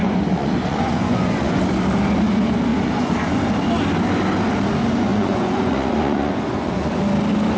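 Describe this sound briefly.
A pack of BriSCA F1 stock cars' V8 engines racing round an oval, their pitch rising and falling over and over as the cars accelerate and lift.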